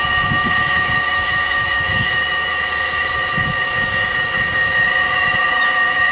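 Dutch level-crossing warning bell ringing steadily with a metallic, bell-like tone, the signal that the barriers are down and a train is coming, over irregular low rumbles.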